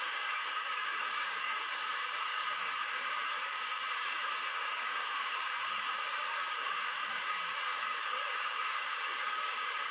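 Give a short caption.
Steady, unchanging hiss like static, at an even level throughout.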